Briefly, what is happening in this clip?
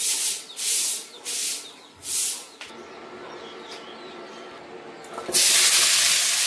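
A hand broom swept across a cement floor in about seven quick strokes.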